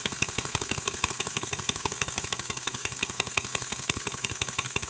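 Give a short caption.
Model steam engine running on compressed air, a fast, even beat of exhaust puffs and mechanism.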